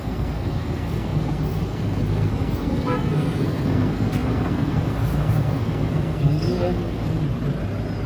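Lorry's engine running as the truck drives slowly past close by, growing louder in the middle as it draws level.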